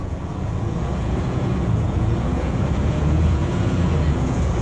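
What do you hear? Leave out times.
Scania OmniDekka double-decker bus heard from the upper deck: the diesel engine and drivetrain running as the bus pulls away.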